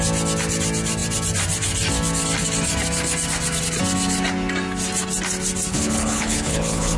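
Sandpaper rubbed quickly back and forth along a painted metal bicycle mudguard, a rapid run of even scraping strokes as the paint is sanded down.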